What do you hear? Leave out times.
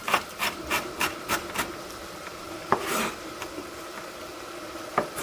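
Chef's knife slicing through an onion onto a wooden chopping board.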